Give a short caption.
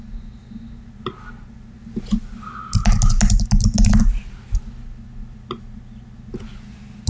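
Typing on a computer keyboard in two quick runs of keystrokes.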